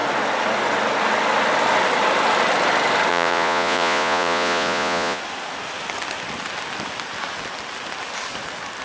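Heavy truck passing close by on a wet road, its tyre hiss and engine building and then breaking off suddenly about five seconds in. After that, quieter traffic noise in light rain, with scattered raindrop ticks.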